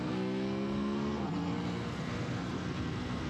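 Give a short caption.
Aprilia RS 660's parallel-twin engine accelerating.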